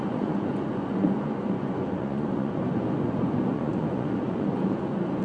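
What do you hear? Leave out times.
Inside the cabin of a 2001 Jeep Grand Cherokee on the move: steady engine and road noise.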